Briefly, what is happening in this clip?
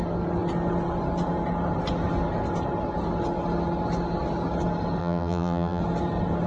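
Wonton-wrapper machine running.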